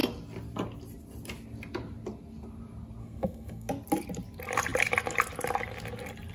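Plastic diesel exhaust fluid jug and its flexible spout knocking and rattling against a funnel, then the fluid starting to pour into the funnel in quick gurgles for a second or so, about four and a half seconds in. A low steady hum runs underneath.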